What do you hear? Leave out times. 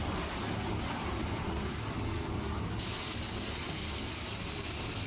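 Water tanker truck's engine running as it moves slowly, with a steady hiss of water spraying from its rear onto the dirt road.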